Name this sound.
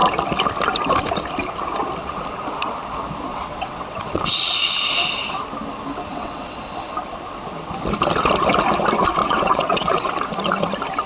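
scuba regulator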